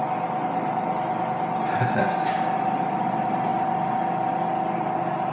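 Steady machine hum with a high whine inside a closed passenger lift car, with one light click a little over one and a half seconds in.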